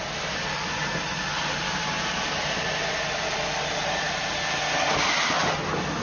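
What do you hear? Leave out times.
Carpet-cleaning extraction wand pulling water and dirt out of carpet under strong vacuum.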